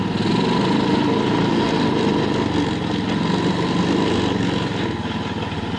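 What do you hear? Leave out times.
Small kick-start quad bike engine running and being revved, its pitch rising and falling several times.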